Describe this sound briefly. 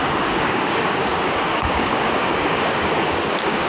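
Steady rush of a creek's flowing water.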